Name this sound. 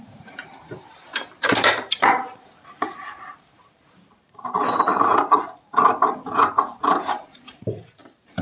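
sewing machine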